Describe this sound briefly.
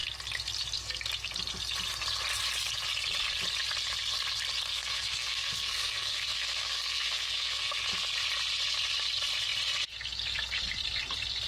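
Beef short ribs searing in hot oil in a stainless steel pot.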